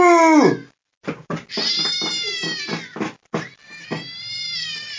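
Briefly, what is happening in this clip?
Recorded cat meows and caterwauling playing from a phone's speaker: a series of high-pitched, wavering calls.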